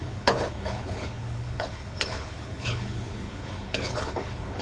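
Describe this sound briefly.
Metal spatula scraping and tapping irregularly against a coated kadhai while stirring minced meat frying in oil with masala, over a low sizzle.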